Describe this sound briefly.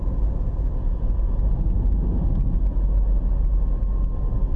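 Car in motion heard from inside the cabin: the engine and tyres make a steady low rumble, with faint tones that slowly rise and fall in pitch as the speed changes.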